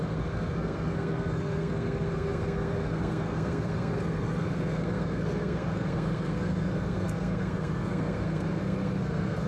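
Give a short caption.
Cabin noise inside an Airbus A319 airliner on descent: a steady rush of engine and airflow noise with a constant low hum.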